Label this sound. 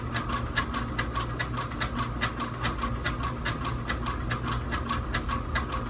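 ticking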